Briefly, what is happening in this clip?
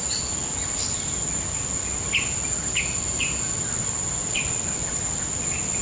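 Steady high-pitched insect chorus in tropical forest, one unbroken shrill tone, with scattered short bird chirps over it.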